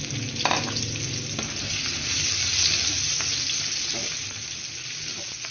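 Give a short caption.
Chopped garlic frying in a wide metal pan.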